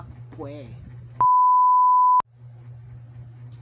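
A single steady beep tone about a second long that cuts in and out abruptly with a click at each end. The room sound drops out beneath it, as with a censor bleep edited over the audio. A few syllables of speech come just before it.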